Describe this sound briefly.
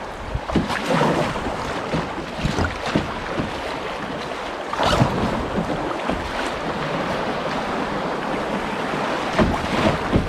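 River water rushing and splashing around a moving kayak running fast, choppy water, with irregular splashes throughout and wind on the microphone.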